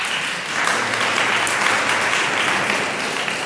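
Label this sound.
applause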